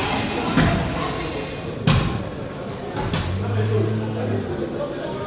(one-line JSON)
{"title": "Kinshasa, RDC - The last breath of a cow (Kinshasa, Congo)", "date": "2018-05-16 10:00:00", "description": "The last breath of a cow in a slaughterhouse of Kinshasa.\nRecorded by a MS setup Schoeps CCM41+CCM8 on a 633 Sound Devices Recorder\nMay 2018, Kinshasa, RDC\nGPS: -4.372435 / 15.359457", "latitude": "-4.37", "longitude": "15.36", "altitude": "276", "timezone": "Africa/Kinshasa"}